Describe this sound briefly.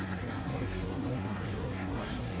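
Jump plane's engine and propeller droning steadily, heard from inside the cabin, with voices under the engine noise.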